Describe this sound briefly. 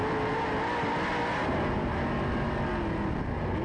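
Dirt late model race car's V8 engine at racing speed, heard from inside the cockpit.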